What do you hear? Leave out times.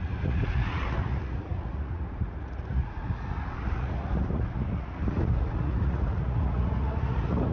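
Wind buffeting the microphone of a moving electric scooter, with cars going by in the adjacent road lanes.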